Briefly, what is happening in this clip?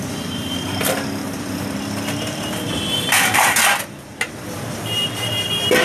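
Stainless-steel plates clinking and ringing against the counter over steady background noise.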